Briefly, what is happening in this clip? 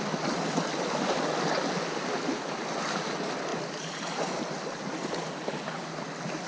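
Sea waves washing on the shore with wind on the microphone.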